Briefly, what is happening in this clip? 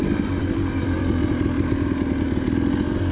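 Motorcycle engine running steadily under way, its pitch rising and falling with the throttle.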